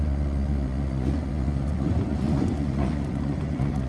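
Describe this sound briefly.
City bus running along, heard from on board: a steady low engine and road hum, with a few louder swells of noise.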